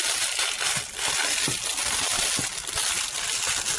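Clear plastic wrap crinkling and crackling as it is pulled and peeled off a cardboard box, with many small irregular crackles.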